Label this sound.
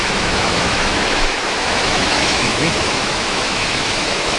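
waterfall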